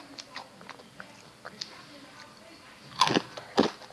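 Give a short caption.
Someone chewing crunchy Takis rolled tortilla chips.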